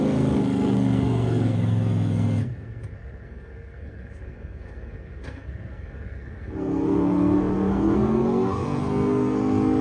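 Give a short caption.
Engine of a vehicle pulling the sled, running hard with its pitch sinking slowly.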